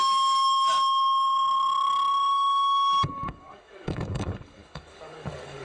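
Loud, steady, high-pitched howl of microphone feedback through a public-address system, cutting off abruptly about three seconds in. A few knocks follow.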